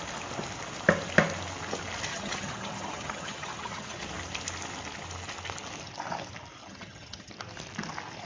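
Chicken, potatoes and masala sizzling and bubbling in a pot as the cooking liquid cooks down, a steady crackling hiss. There are two sharp clicks about a second in, and the sizzle grows quieter and duller about five and a half seconds in.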